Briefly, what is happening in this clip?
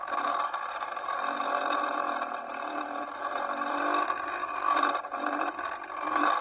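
A steady, engine-like hum with several fixed tones, rising and falling a little in loudness, as picked up by an underwater camera hanging on a fishing line at the seabed.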